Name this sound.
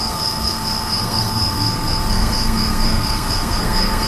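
background chirp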